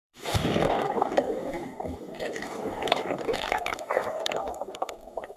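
Water sounds with a dense scatter of small clicks and pops, starting about half a second in and cutting off suddenly at the end.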